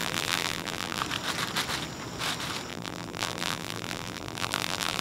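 Scissors cutting through a thin plastic shopping bag: quiet crinkling and rustling of the plastic with small snips and crackles, busier in the first couple of seconds and sparser after.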